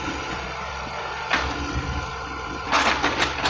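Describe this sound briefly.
Hitachi hydraulic excavator's diesel engine running steadily.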